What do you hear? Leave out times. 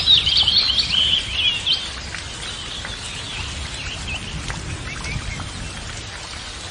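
A songbird singing: quick chirping trills and twittering phrases, repeated with short pauses.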